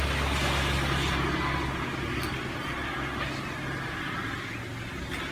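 A motor vehicle engine running close by with a low hum that fades away over the first two seconds, as a vehicle passing and moving off, leaving faint outdoor background noise.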